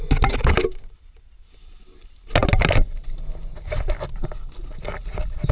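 Backpack being handled and pushed through a narrow rock gap: two loud bursts of rustling and scraping, about half a second in and again near the three-second mark, then lighter scrapes and rustles.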